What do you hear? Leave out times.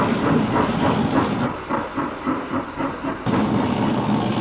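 Steam locomotive sound.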